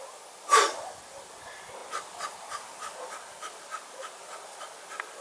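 A man gives one short, sharp exhalation about half a second in as he starts a martial-arts exercise. After it comes faint, even ticking, about three ticks a second.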